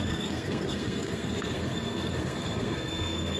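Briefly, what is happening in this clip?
Battery-powered children's ride-on toy car running, its electric drive motors and gearboxes giving a steady high whine, with the wheels rumbling over cracked asphalt.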